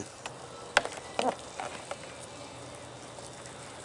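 Wood fire in a mesh fire pit crackling, with one sharp pop about a second in and a few fainter pops around it.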